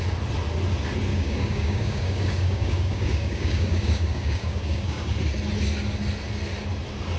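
Loaded coal hopper cars of a long freight train rolling past: a loud, steady, heavy rumble of steel wheels on rail, with a faint steady hum running under it.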